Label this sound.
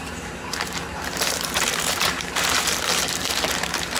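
plastic bag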